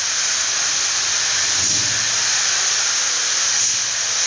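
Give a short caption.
Hose-fed paint spray gun hissing steadily as it sprays finish onto a wooden door, starting suddenly.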